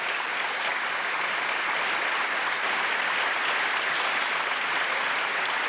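Sustained applause from a large assembly in a parliamentary chamber, steady throughout.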